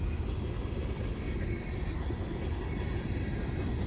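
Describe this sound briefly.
Loaded trash-train freight cars of Norfolk Southern train 62V rolling past close by: a steady heavy rumble of steel wheels on rail, with a light clickety-clack.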